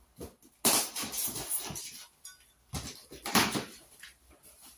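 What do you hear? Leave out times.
A long cardboard box being handled and shifted: a run of knocks and thumps with cardboard scraping and rustling in between.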